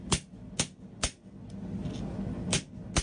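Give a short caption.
Hand hammer striking the top die of a blacksmith's guillotine tool to press a decorative pattern into a red-hot steel spatula handle. The sharp metallic blows come in quick groups of two or three.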